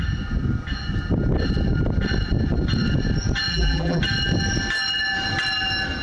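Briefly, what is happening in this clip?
Metrolink commuter train arriving, its cars rumbling while the steel wheels and brakes squeal in high sustained tones that shift in pitch.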